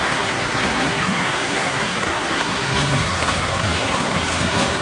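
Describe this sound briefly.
Model train running on layout track.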